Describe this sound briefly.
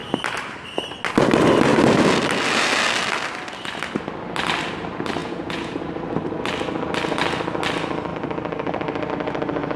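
Fireworks display: a rapid run of sharp cracks and booming bangs.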